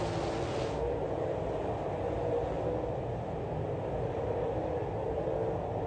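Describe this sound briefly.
Dirt late model race cars' V8 engines running at speed as the field circles the track: a steady engine drone.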